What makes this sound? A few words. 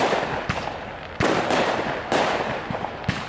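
fireworks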